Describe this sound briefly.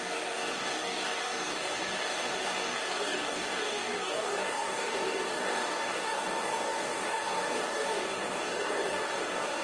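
Bridgeport VMC 600 CNC vertical machining centre running: a steady mechanical hum with several whining tones from its spindle and axis drives.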